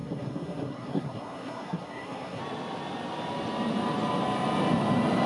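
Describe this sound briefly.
AnsaldoBreda Sirio light-rail trams running on street track. One passes close with wheel and rail noise and a thin whine.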